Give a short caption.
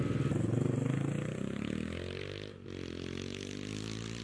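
Go-kart engine revving as the kart pulls away and runs down the road, its pitch climbing and dropping several times.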